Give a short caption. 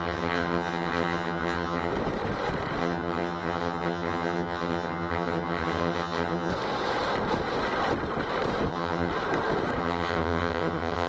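Steady wind rush buffeting the microphone of a camera mounted on a moving road bicycle, mixed with the rolling hum of tyres on asphalt.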